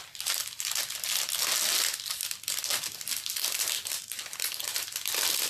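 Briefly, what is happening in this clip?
Clear plastic packaging crinkling and rustling irregularly as a diamond painting kit is handled and unwrapped.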